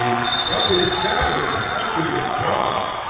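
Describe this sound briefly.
Basketball game sound in an indoor arena.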